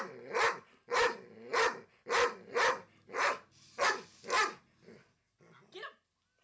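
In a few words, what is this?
dog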